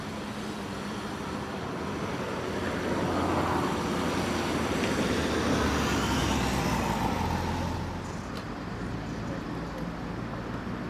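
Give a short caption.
Road traffic on a town street: cars passing one after another, with three louder passes that swell and fade over a continuous engine and tyre hum.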